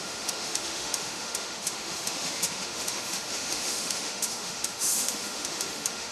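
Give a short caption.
Freight cars of a Canadian Pacific manifest train rolling past at close range.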